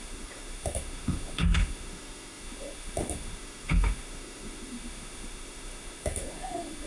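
A handful of short computer mouse clicks and keyboard key presses, about seven in all, two of them louder with a dull thud, over near-silent room tone.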